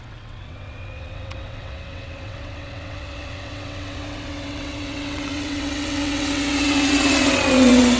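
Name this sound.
RC airplane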